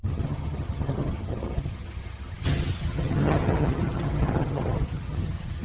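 Thunderstorm: steady rain with a rumble, then a sudden thunderclap about two and a half seconds in, a sharp crack followed by a long, loud rolling rumble that fades near the end.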